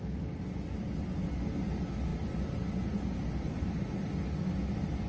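Workshop heater running with a steady, loud low rumble.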